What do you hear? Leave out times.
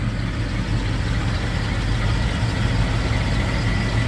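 1953 Ford F-100's flathead V8 idling steadily, heard with the hood up, with a faint steady high whine above the engine hum.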